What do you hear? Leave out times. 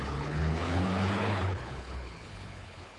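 A knock.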